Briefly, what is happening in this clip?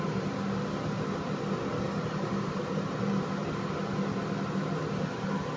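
Wood lathe running with a steady motor hum while a skew chisel planes the spinning chestnut bat blank, giving a continuous cutting hiss.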